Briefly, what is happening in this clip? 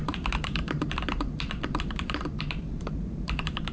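Continuous typing on a Scarlet TKL mechanical keyboard with lubed Jwick Black linear switches, an aluminium plate, an O-ring mount and PBT keycaps.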